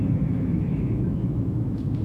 埔里鎮桃米里, Nantou County - Bird calls
Bird calls, Aircraft flying through
Zoom H2n MS+XY
Nantou County, Taiwan